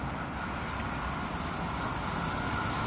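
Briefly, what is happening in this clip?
Steady outdoor rumble of distant traffic, with a metro train approaching along the cutting.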